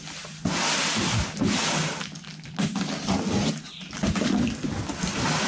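A cardboard shipping box being opened by hand: packing tape cut and peeled off, with the cardboard scraping and rustling in long stretches and a couple of sharp clicks.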